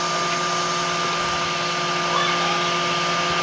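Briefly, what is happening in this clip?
Homemade 3D printer's stepper motors whining in steady tones that shift pitch in steps as the print head moves slowly over the last layers.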